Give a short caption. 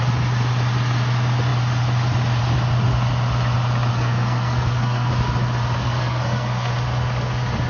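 Heavy diesel engine of earth-moving machinery running steadily.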